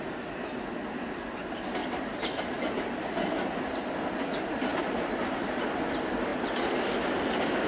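Bombardier R62A subway train approaching along the track, its rumble growing steadily louder, with wheels clicking over rail joints and a few brief high squeaks.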